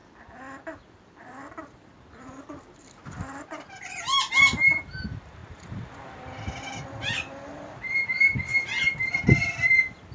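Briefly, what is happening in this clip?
Yellow-bibbed lory calling in short bursts of high, pitched, chattering notes, several times, some drawn out into a steady whistle.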